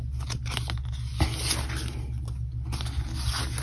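Paper sticker sheets rustling and sliding against each other as they are handled and shuffled, with a few small clicks and a steady low hum underneath.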